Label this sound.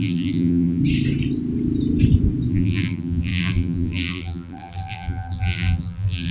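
animal chirping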